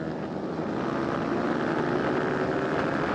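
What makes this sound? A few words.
motorcycle engine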